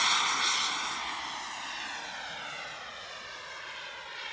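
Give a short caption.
Model jet turbine (a VT80BL in an HSD Mirage 2000) whining as the jet flies past in a single pass.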